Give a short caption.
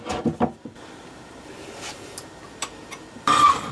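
Hand hacksaw cutting through an aluminium bar in quick, even strokes.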